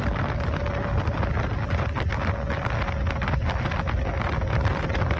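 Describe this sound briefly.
Zero FX electric motorcycle riding at highway speed: a steady rush of wind and road noise, with a thin whine from the electric drive that rises slightly in pitch as the bike speeds up.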